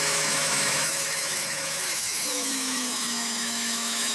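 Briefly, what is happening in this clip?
Bosch angle grinder in a cut-off stand, its abrasive disc cutting metal rod: a loud, steady grinding hiss with a motor whine that sags under load.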